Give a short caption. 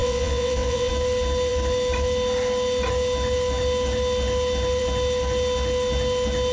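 Ringmaker 3-axis CNC jewelry milling machine drilling stone holes in a metal ring with a fine bit in its vertical spindle: a steady high-pitched spindle whine over a rapid low pulsing.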